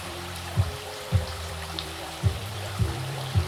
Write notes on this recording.
River-bank rambling down the longest suburban river in Tāmaki Makaurau / Auckland